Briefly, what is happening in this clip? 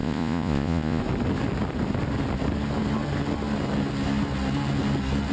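Helimax Form 500 quadcopter's four brushless motors and propellers buzzing in flight, heard close from a camera on the airframe. The pitch wavers up and down as the motors change speed.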